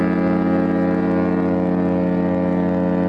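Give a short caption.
The ship's horn of the cruise ship MS Nieuw Amsterdam sounding one long, steady blast, a deep tone with many overtones.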